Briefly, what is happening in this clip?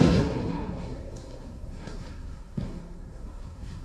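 Heavy work noise echoing in a large steel hall.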